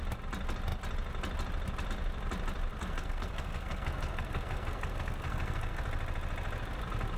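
2000 Club Car DS golf cart's single-cylinder Kawasaki FE290 gas engine running with the throttle nearly closed, almost smooth but with uneven popping firing strokes. The engine is misfiring and backfiring into the carburetor on a weak spark, which the owner puts down to a failing ignition coil.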